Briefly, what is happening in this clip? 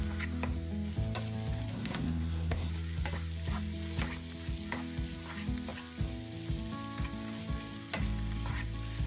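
Egg and sliced onions sizzling in olive oil in a frying pan, stirred with a wooden spatula that scrapes and taps the pan bottom in frequent short strokes.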